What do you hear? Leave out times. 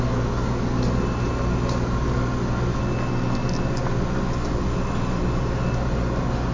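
Steady low hum of refrigeration machinery.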